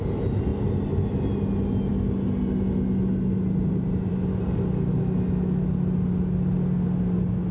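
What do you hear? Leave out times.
Inside the cabin of a Boeing 717 slowing after landing.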